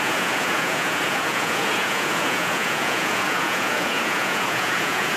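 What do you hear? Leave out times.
Heavy rain pouring down in a steady, even hiss.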